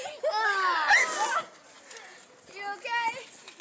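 Children's high-pitched voices squealing in play, loudest in the first second and a half, then a child saying "okay".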